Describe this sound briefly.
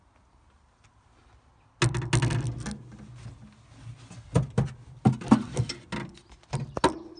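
Handling noise: irregular knocks, thumps and rustles as a hand-held phone is moved around a parked car's front luggage compartment and cabin.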